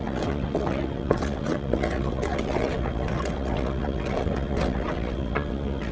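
A spatula stirring thick tomato curry sauce in a metal wok, with irregular taps and scrapes against the pan, more of them in the first few seconds, over a steady hum.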